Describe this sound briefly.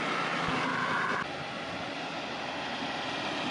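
Jet airliner engines running at a distance: a steady rushing noise whose pitch bands slowly sweep up and down. It changes abruptly a few times.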